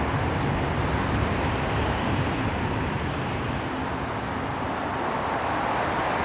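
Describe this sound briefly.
Steady airport noise.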